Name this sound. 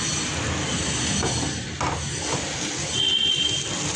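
plastic wrap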